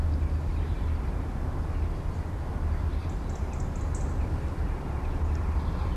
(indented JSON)
{
  "title": "Oostduinkerke, DahliaLaan",
  "date": "2011-11-12 07:37:00",
  "description": "Early morning, few birds passing by.",
  "latitude": "51.13",
  "longitude": "2.68",
  "altitude": "6",
  "timezone": "Europe/Brussels"
}